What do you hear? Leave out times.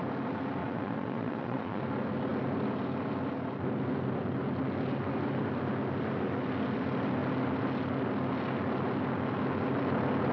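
Helicopter engine and rotor running steadily overhead.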